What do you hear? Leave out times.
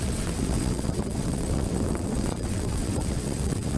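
Steady wind rumble buffeting the microphone over a constant low hum, as from a DJI F550 hexacopter's motors and propellers in flight.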